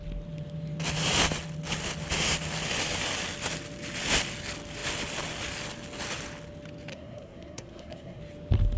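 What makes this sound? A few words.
plastic bag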